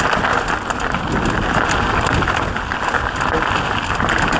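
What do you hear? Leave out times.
Mountain bike rolling over loose gravel singletrack: tyres crunching on stones, with sharp clicks and rattles from the bike and camera mount.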